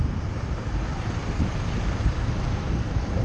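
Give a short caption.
Car driving at low speed, with a steady low rumble of engine and tyres on the road and some wind on the microphone.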